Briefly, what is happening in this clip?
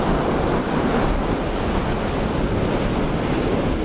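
Ocean surf.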